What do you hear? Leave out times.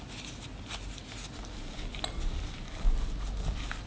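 Gloved hand kneading and pressing crumbly matcha shortbread dough with chopped pistachios in a glass bowl. Faint, soft crumbly rustling with scattered small clicks and crinkles.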